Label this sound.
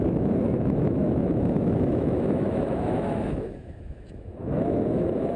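wind noise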